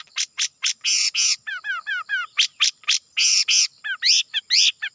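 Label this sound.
songbird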